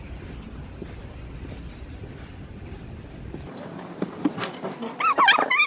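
Outdoor street ambience: a steady low rumble of wind and traffic on the microphone. A little after four and a half seconds in comes a short run of high, wavering, gliding sounds.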